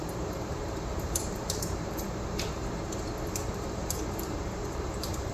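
Wood fire burning low in a fireplace, faintly crackling: a soft steady hiss with irregular sharp pops every second or so.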